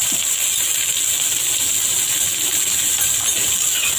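Eggplant cubes frying in hot mustard oil in a metal kadai: a steady sizzle with scattered light clicks and taps of a metal spatula against the pan.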